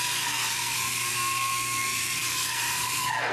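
A high-speed power tool motor running with a steady whine and a loud hiss, then spinning down with a falling whine and stopping near the end.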